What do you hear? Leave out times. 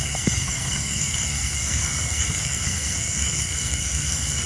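Night insects trilling steadily at a high pitch, over a low rumble from the handheld camera, with a few faint rustles and clicks.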